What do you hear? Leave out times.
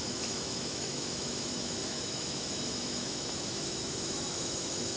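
Steady mechanical rumble and hum filling an underground MRT station, with no breaks or sudden sounds.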